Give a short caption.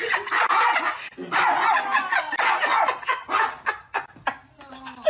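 People laughing hard in repeated bursts, with some talking, over a small dog's vocalizing.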